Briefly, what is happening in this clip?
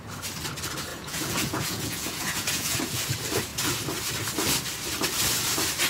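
Chihuahuas moving about excitedly in a wire crate: scattered clicks and scratches of claws, with soft whimpering.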